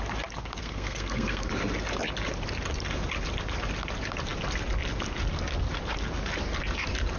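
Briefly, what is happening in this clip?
Kunekune piglets eating grain.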